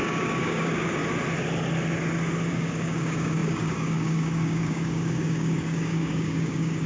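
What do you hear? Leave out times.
Diesel engine of a Caterpillar 12F motor grader running steadily under way, with a steady high whine over the low engine note.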